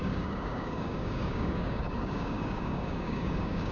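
Wind rushing over the microphone and knobby tyres rumbling on a dirt trail as a mountain bike descends at speed: a loud, steady noise.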